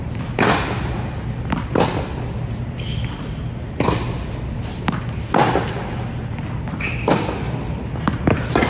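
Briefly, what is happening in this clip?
Tennis ball struck by a racket and bouncing on an indoor hard court.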